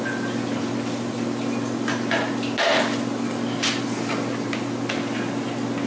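Soap batter being poured from a plastic bowl into plastic measuring cups, making a few light plastic clicks and one sharper knock about two and a half seconds in, over a steady low hum.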